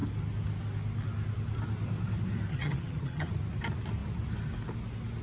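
Honeybees humming steadily around an open hive, with a few sharp clicks and knocks from hive parts being handled.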